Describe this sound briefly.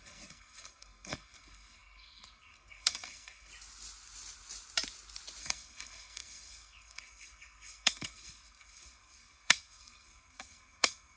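A large knife chopping through wild bamboo shoots to trim them.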